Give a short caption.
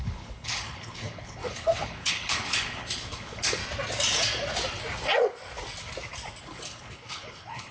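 XL pit bulls whining and yipping for raw chicken.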